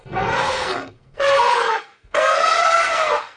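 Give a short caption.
African elephants trumpeting.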